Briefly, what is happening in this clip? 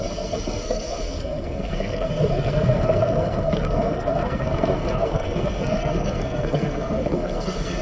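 Scuba diver breathing through a regulator underwater: continuous bubbling and gurgling.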